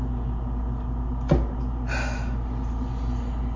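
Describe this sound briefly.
Steady low hum.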